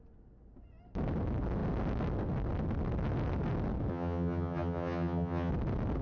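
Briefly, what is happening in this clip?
Dashcam sound from inside a vehicle on a highway.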